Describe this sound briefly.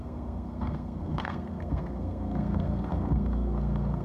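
Plastic wrapper of a Roma Sandwich chocolate biscuit packet crinkling and tearing as it is opened by hand, in scattered crackles, over a low steady rumble.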